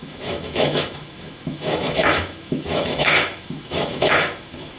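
Kitchen knife slicing a carrot into thin rounds on a wooden cutting board: four cuts about a second apart, the third the loudest.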